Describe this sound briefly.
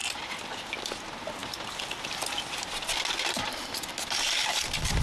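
Thin, dry bamboo strips being split and handled for basket weaving: scratchy crackling and quick clicks coming in clusters.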